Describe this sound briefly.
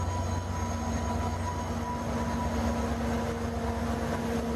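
Sound decoder of an HO scale Rapido F-unit diesel model playing a turbocharged diesel engine under way as the train departs, a steady low drone with a thin high whine, together with the model's wheels rolling on the track.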